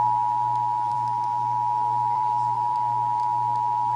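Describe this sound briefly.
Emergency Alert System attention signal.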